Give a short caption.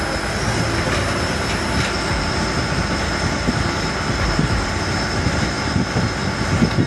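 Parasailing speedboat's engine running steadily while the boat is under way.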